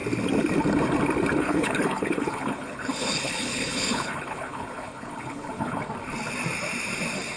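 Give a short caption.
Scuba regulator breathing, heard underwater: short hissing inhales alternating with longer rumbles of exhaled bubbles, two full breaths.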